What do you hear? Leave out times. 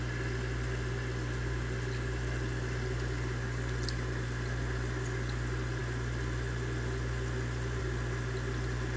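Steady low electrical hum of running aquarium equipment, such as a filter or air pump.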